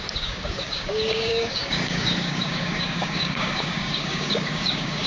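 A bird chirping over and over, a steady series of short high chirps, over a steady low hum that gets louder about one and a half seconds in. A dull thump comes right at the start.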